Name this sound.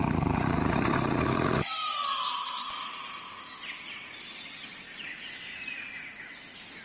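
birds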